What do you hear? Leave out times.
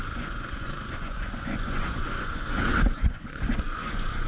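Dirt bike engine running as the bike is ridden along a rough bush trail.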